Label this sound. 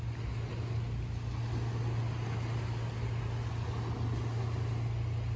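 waves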